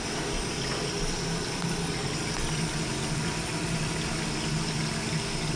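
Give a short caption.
Bathroom sink faucet running a thin stream into the basin.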